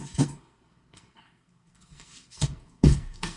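Shrink-wrapped cardboard boxes set down on a table: a couple of short thumps a little over two seconds in.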